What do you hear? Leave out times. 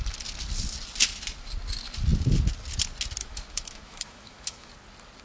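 A tent being pitched in a hurry.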